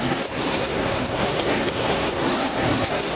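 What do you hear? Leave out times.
A hand tool scrapes granular welding flux off the weld beads.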